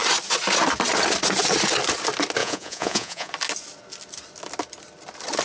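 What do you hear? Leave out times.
A mitre saw being handled in its cardboard box and polystyrene packing, and the box flaps being closed.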